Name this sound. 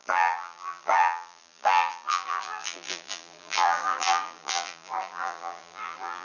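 dog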